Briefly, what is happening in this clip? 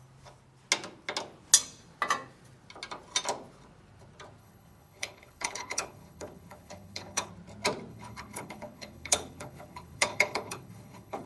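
Hand tools working on metal: irregular sharp clicks and taps, many in quick runs.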